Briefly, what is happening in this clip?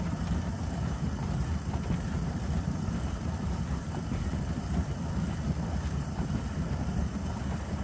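Trommel sieve running steadily, its mesh drum turning on a caster roller while sifting two-year-old leaf mould.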